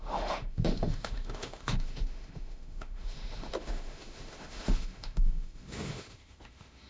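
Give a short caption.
Plastic shrink-wrap being torn and peeled off a cardboard trading-card box by gloved hands: irregular crinkling and tearing, with a few sharp crackles.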